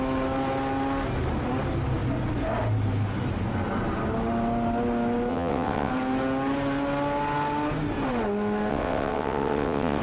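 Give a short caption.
Mazda RX-8 race car's twin-rotor Wankel rotary engine at full throttle, heard from inside the cockpit. Its pitch climbs steadily through each gear and drops sharply at the gear changes, with lower, rumbling stretches under braking and downshifts.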